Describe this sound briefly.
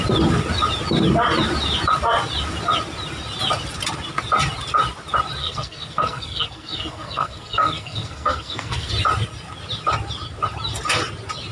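Farm poultry calling.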